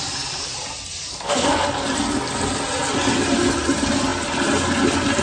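Toilet flushing: a sudden rush of water that starts under one and a half seconds in and runs on loudly, water sheeting down the sides of the bowl.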